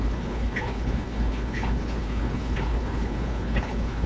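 A clock ticking faintly, about one tick a second, over a low steady hum.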